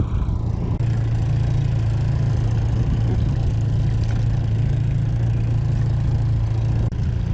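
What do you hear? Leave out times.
Boat motor running steadily at trolling speed, a constant low hum.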